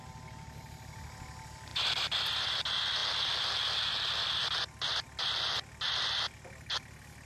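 An off-road vehicle's engine running steadily. Over it, a loud hiss comes in about one and a half seconds in and holds for about three seconds, then cuts in and out in several short bursts.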